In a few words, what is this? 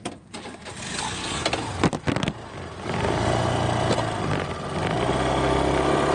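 scooter engine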